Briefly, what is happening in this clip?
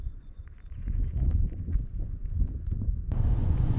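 Wind buffeting the microphone while cycling: loud, gusty rumble.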